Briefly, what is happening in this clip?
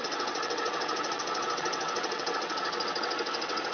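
1K62 screw-cutting lathe running steadily at low speed, a steady gear whine with a fine rapid clatter from the headstock, while a hand die in its stock cuts a thread on the turning part.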